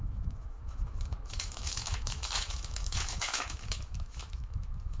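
Foil wrapper of a 2020 Prizm blaster trading card pack crinkling as it is torn open by hand, a dense burst of crinkle from about one and a half seconds in until nearly four seconds in.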